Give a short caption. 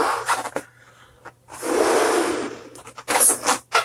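Latex balloon being blown up by mouth.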